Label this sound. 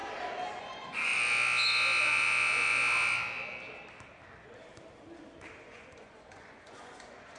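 buzzer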